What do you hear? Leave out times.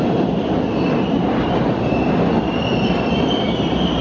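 MBTA Orange Line 01200-series subway train rolling through a station over a steady rumble of wheels on rail.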